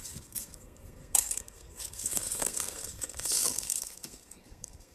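A hand rummaging through a cardboard box of odds and ends: glass marbles clicking against each other and the contents shifting in scattered, irregular clicks, with a crinkle of plastic bag a little past the middle.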